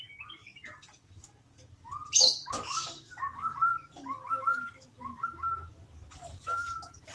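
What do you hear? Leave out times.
Small birds chirping in short, repeated, downward-sliding calls, with a faint low hum underneath.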